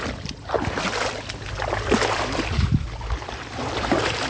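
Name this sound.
wading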